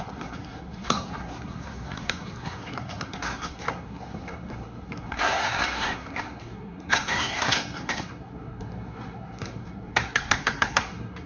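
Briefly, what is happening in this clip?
Hot Wheels plastic track pieces and toy cars being handled: scattered sharp plastic clicks and knocks.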